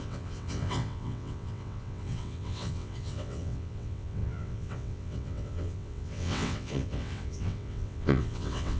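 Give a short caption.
Near-quiet room with a handful of faint, short clicks and rustles from a rose-ringed parakeet shifting about on a wooden branch perch and a gloved hand moving close to it.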